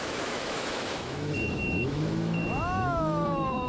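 Wind and surf noise, then about a second and a half in a jet ski's engine comes in, revving up and down again and again, with a high beep sounding on and off.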